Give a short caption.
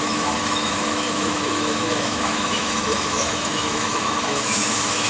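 Motor-driven pig-roasting spit rotisserie turning through its chain and belt drive: a steady mechanical hum with a few constant tones.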